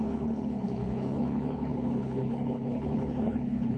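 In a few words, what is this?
car engine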